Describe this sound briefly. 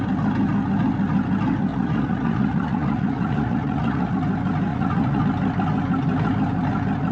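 Chevrolet 350 small-block V8 with throttle-body injection running loud and steady on its first start, with no exhaust system fitted. It runs choppy, which the owner puts down to air still in the fuel lines and untimed ignition, and perhaps a crossed plug wire.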